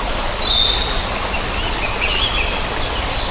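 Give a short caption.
Birds chirping now and then in short high calls over a steady low background noise.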